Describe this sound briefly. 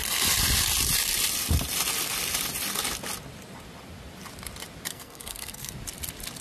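Clear plastic shrink-wrap being peeled and torn off a cardboard box, crinkling and crackling in irregular bursts.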